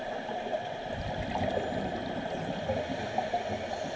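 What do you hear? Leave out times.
Underwater scuba ambience.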